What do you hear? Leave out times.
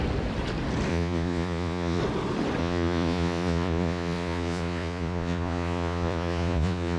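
Ocean surf breaking and washing on a sandy beach, with wind buffeting the microphone.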